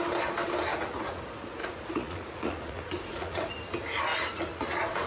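Metal spoon stirring and scraping thick peanut halwa in a metal kadhai: an irregular run of rasping strokes with small clinks of spoon on pan.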